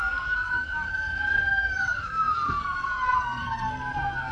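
Police car siren wailing, its pitch sweeping slowly up and down, with a second sweep overlapping it, over a low rumble from the moving vehicle.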